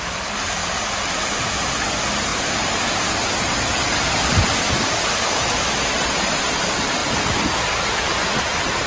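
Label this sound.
waterfall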